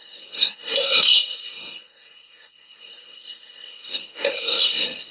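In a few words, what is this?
palette knife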